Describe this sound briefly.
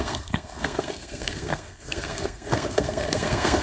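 Black-and-gold patterned latex garment being unfolded and handled, its sheet rubbing and crinkling in quiet, irregular rustles and small crackles.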